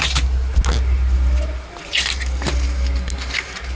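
Hands handling a CD case and opening its paper booklet: a scattering of short plastic clicks and paper rustles, over a steady low hum.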